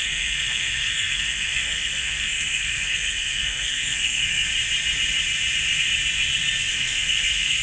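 Chorus of cicadas calling together: a loud, steady, high buzzing that never pauses, sitting in two high-pitched bands.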